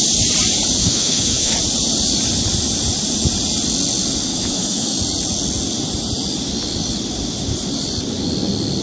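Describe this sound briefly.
Summer insects droning in a steady high pitch.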